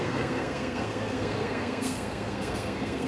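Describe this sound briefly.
Double-stack intermodal freight cars rolling past: a steady rumble and clatter of steel wheels on rail.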